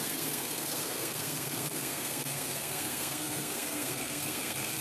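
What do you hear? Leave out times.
H0-scale Märklin model train running on the track.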